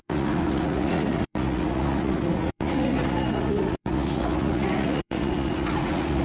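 Colored pencil scratching on paper as it colors, over a steady low hum; the sound cuts out completely for an instant about every second and a quarter.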